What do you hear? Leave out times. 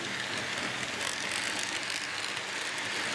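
Model freight train cars rolling along the layout track.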